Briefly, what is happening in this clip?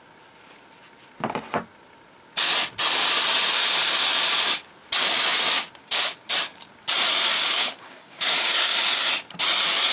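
Aerosol paint stripper hissing from a spray can in about eight short bursts onto the old paint of cast-iron press parts.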